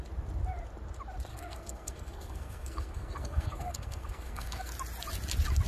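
Meerkats giving many short, soft chirping calls in quick succession while foraging, over low wind rumble on the microphone. Near the end come a few crunching steps on gravel.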